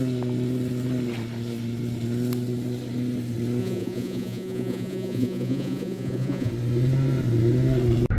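A motor running with a steady low hum. It rises slightly in pitch about six and a half seconds in.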